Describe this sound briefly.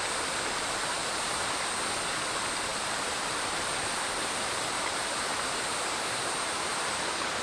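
Mountain stream running over rocks: a steady, even rush of babbling water.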